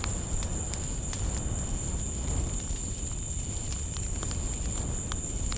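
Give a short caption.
Night insects calling in a steady, unbroken high-pitched chorus, over a low rumble.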